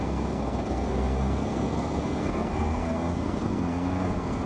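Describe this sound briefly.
Two-stroke Rotax Max Junior kart engines at racing speed, heard from onboard a kart running in a pack. The engine note falls off and climbs again through the corners over a steady noisy rush.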